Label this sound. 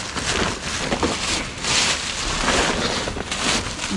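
plastic bag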